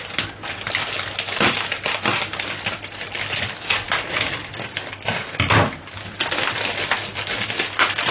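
Crinkling plastic film on a tray pack of chicken stomachs as it is cut with scissors and pulled open, with a sharp snap about one and a half seconds in and a heavier knock about five and a half seconds in.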